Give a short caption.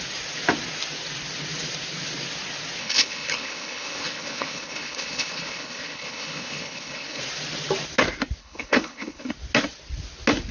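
A faint steady background.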